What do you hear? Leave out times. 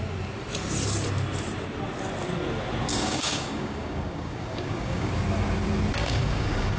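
A TOTAL 5 m steel tape measure with a plastic case being handled.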